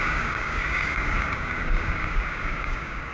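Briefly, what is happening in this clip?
Dirt bike engines running hard, revving up again and again in rising runs as the bikes accelerate through the gears. A few sharp knocks are heard along the way.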